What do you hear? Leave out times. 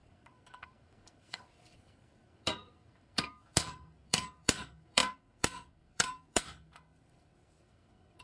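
Hammer striking a steel punch to set rivets in a pressed-steel Tonka toy part laid on an anvil.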